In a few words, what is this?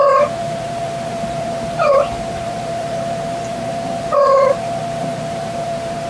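kitten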